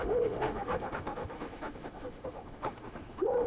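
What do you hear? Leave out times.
A dog panting.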